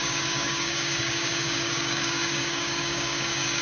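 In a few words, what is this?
electric screwdriver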